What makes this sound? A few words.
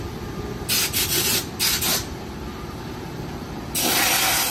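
air blow gun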